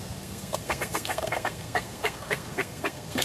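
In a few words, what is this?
squirrel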